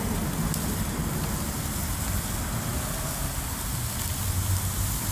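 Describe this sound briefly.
Sausages sizzling on a small charcoal grill over hot-running coals, a steady hiss.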